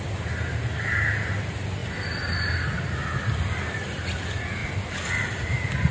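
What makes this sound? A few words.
crow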